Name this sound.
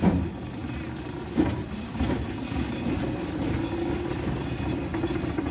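turntable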